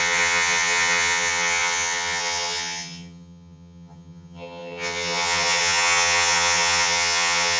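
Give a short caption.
Electric drill running steadily with a small bit boring into toy car wheels held in a vise.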